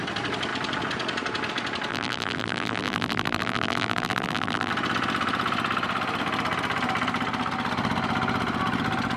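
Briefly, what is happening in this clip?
Single-cylinder diesel engines of two-wheel hand tractors pulling loaded trailers, chugging steadily with a fast, even knock.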